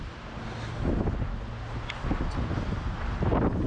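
Wind rumbling on the microphone, with a few scattered footsteps on a dirt path.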